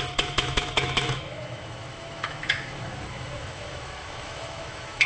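Metal slotted spoon clinking and scraping against a metal cooking pot while stirring potatoes, peas and tomatoes. There is a quick run of taps in the first second or so, two more a little later, and a short clatter near the end.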